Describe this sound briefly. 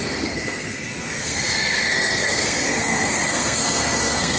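Homemade model jet turbine on an ice sled running with a high whine that rises and falls in pitch.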